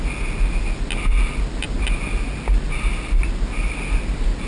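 Heavy, rhythmic breathing of a mountain biker pushing a bike up a steep dirt slope, one breath about every half second to second. A few sharp clicks come between one and two seconds in, over a low rumble of wind on the camera's microphone.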